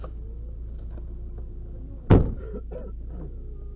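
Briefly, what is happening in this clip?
Subaru Legacy rally car's flat-four engine idling, heard from inside the cabin as a steady low drone.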